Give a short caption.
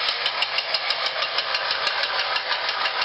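Battery-operated tin toy spaceship (ME-102 Astronef) running: its small electric motor and gears whir with a fast, even rattle inside the tin body. A few sharp knocks come as the bump-and-go toy hits the walls.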